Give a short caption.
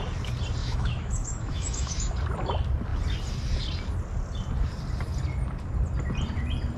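Songbirds chirping and calling in many short notes throughout, over a steady low rumble.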